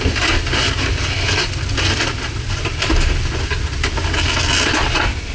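Stiff clear plastic clamshell packaging crinkling and crackling as it is worked open by hand, with a few sharper snaps, the loudest about four and a half seconds in. A steady low hum runs underneath.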